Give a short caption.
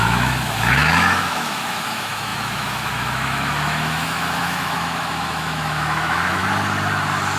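Off-road 4WD engine revving hard.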